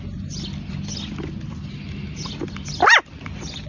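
Nine-week-old Bolonka puppy giving a single short bark about three seconds in, rising and falling in pitch.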